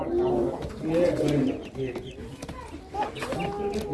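Domestic pigeons cooing: short, low calls that come again and again.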